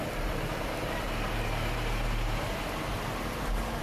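Low, steady background rumble with a faint steady hum, swelling slightly in the middle.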